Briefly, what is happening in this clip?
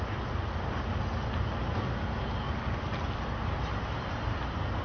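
Semi-truck's diesel engine running at low revs as it slowly backs a trailer, a steady low rumble.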